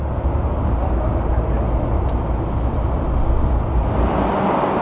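Steady background noise with a deep rumble. About four and a half seconds in, the rumble drops away and a brighter, hissier noise takes over.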